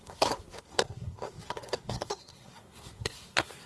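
Irregular knocks and clatters of tools being handled, with some rustling, as a hatchet is pulled out of a gear bag.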